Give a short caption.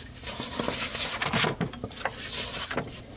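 Sheets of old paper brochures being leafed through and slid over one another on a pile: irregular rustling with soft slaps of paper.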